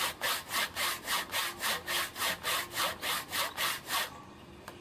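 Hand saw cutting through a log in quick back-and-forth strokes, about four a second, each a dry rasp; the saw is dull and needs sharpening. The sawing stops about four seconds in, and a small click follows.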